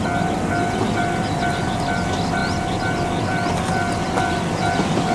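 Railway level-crossing warning alarm ringing steadily, a tone pulsing about twice a second over a steady lower tone, signalling an approaching train. Under it is a low rumble, with short bird chirps.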